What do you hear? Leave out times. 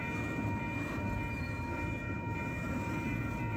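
Double-stack container train rolling past a grade crossing: a steady rumble of the well cars' wheels on the rails. Over it, a steady high ringing that fits the crossing signal's bell, with the gate lowered.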